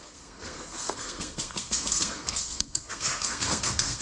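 A person panting hard close to the microphone, with gear rustling and a couple of sharp clicks.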